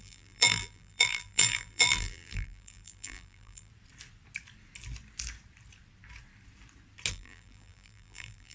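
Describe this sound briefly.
Metal spoon clinking and scraping against a glass bowl while stirring frosted corn flakes in milk.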